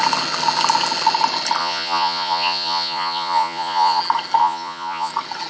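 Keurig single-serve coffee maker dispensing a thin stream of coffee into a ceramic mug: steady pouring and splashing of liquid, over a steady high whine.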